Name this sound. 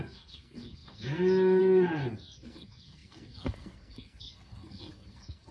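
cattle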